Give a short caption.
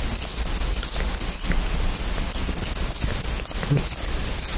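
Orange tabby Munchkin cat grooming itself right at the microphone, licking its paw and fur in a quick, irregular run of soft wet clicks.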